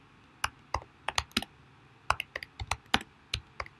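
Keystrokes on a computer keyboard as a word is typed: about a dozen short, quiet key clicks at an uneven pace.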